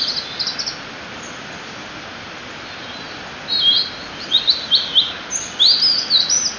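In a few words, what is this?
bird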